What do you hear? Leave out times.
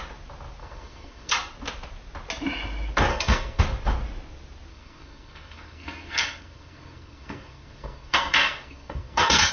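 Scattered sharp metallic clicks and knocks of a screwdriver and hands working a folding attic stair's metal hinge, trying to force the bolt holes into line.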